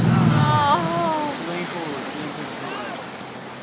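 Motorboat engine running under tow, its drone dropping away about a second in as the throttle comes off, over the churning of the wake and wind on the microphone. Voices call out over it.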